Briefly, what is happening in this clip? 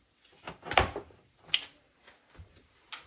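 Several sharp clicks and knocks as a rotary PEX tubing cutter is turned around the plastic pipe and the pipe and tool are handled.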